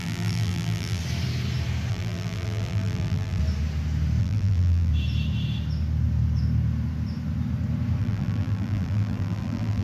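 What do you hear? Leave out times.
A low, steady engine rumble that shifts slowly in pitch, with faint short high chirps scattered above it.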